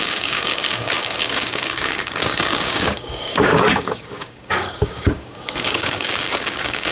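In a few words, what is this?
plastic bag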